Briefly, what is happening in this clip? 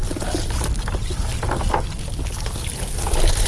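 Water streaming and dripping from a wet cast net as it is lifted and shaken out over a kayak, with scattered clicks and knocks of handling.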